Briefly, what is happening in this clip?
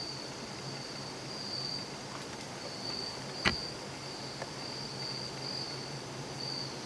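Woodland insect chorus: a high, steady, pulsing trill.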